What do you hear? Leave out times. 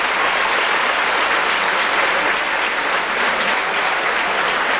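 Theatre audience applauding steadily and at length for the curtain call.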